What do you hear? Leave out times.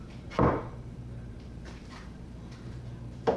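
Workshop handling sounds on wood.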